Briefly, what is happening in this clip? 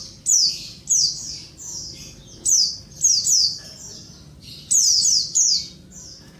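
Female white-eye (pleci) calling busily.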